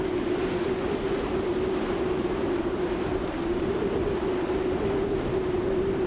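A center-console boat's engine running at speed, a steady drone with a slight waver in pitch about halfway through, over the hiss of spray and rough water.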